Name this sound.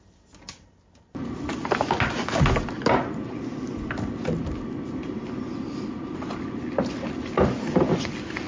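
containers on counter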